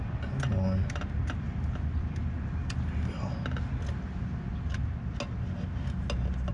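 Scattered light clicks and taps of metal parts being handled as the oil filter is lifted out of its housing in the engine bay, over a steady low background rumble.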